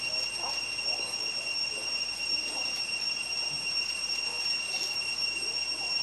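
Steady high-pitched insect drone of forest ambience, two unwavering tones with no pauses, and faint scattered short chirps beneath it. The owl is not calling.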